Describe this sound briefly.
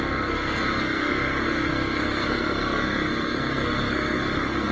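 ATV (quad) engine running under way on a dirt trail.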